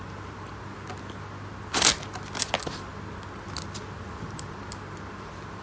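A cat dropping onto a fabric cushion: a short rustling scuff about two seconds in, then a few light clicks and scratches as it shifts on the bedding, with fainter ticks after. A low steady hum lies underneath.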